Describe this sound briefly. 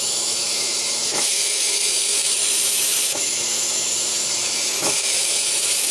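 Small electric gear motor of a servoless RC landing-gear retract running steadily, driving a pin along its threaded shaft with a high whirring sound and a few faint clicks and slight changes in level.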